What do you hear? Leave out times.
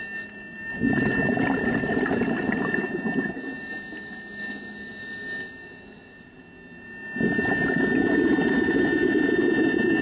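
Scuba regulator exhaust underwater.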